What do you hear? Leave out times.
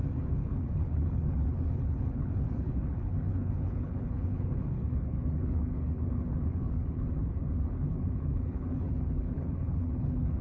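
Steady low rumble of a car driving at motorway speed, heard inside the cabin: tyre and road noise with the engine's faint steady hum.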